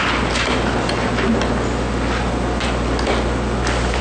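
A pause in speech holding a steady low hum and a handful of sharp, irregular clicks, the loudest about three and a quarter seconds in.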